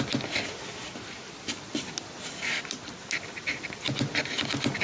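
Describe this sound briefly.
Irregular clusters of sharp clicks and light taps close to the microphone.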